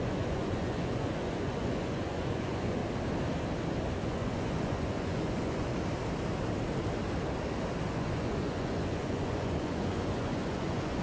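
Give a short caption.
Steady, loud rush of a mountain river in flood, brown water tumbling over rocks in rapids.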